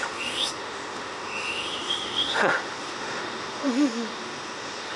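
A baby's high-pitched squeals and a short coo. A wavering squeal leads into one sharp falling squeal about halfway through, the loudest sound, and a brief low coo follows about a second later.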